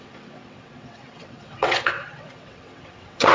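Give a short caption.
Metal spoon working thick fish-meatball dough in a metal mixing bowl, knocking against the bowl.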